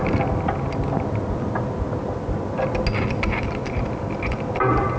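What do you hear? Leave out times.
Pipe wrench working a threaded steel pipe joint tight: runs of quick metallic clicks and clinks as the jaws bite and slip back for each turn, thinning to a few single sharp clicks later on.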